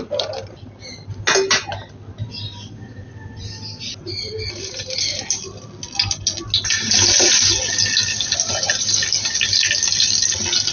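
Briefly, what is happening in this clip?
Sliced onions, dried red chillies, whole cumin and a bay leaf sizzling in hot oil in an aluminium pot, a steady hiss. A few short knocks of a spoon against the pot come after it.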